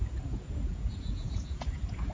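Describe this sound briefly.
Low rumble of wind on the microphone by the river.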